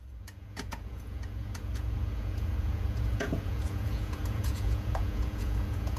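Scattered light clicks and taps as a screwdriver tightens the screws and the hard-plastic parts of a 3D-printed iris valve are handled, with one sharper click about three seconds in. A low steady hum runs underneath.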